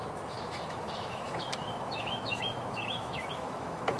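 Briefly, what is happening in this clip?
Birds chirping in short warbling phrases over steady outdoor background noise.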